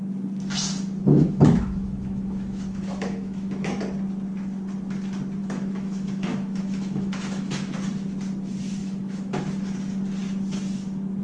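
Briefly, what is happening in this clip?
PVC pipes and fittings being handled and pushed together.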